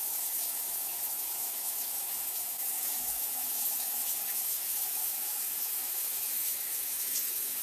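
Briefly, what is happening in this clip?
Steady rush of water from a Kohler Ajuste 3-in-1 dual showerhead, the fixed head and the handheld head both spraying hard onto the tiled shower walls.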